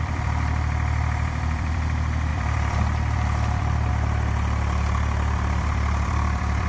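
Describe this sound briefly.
Eicher 485 tractor's three-cylinder diesel engine running steadily under load with a low, even drone.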